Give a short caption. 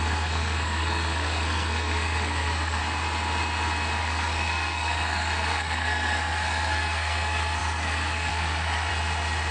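Mitsubishi motor grader's diesel engine running steadily as it spreads and levels gravel, easing off slightly as the machine pulls away.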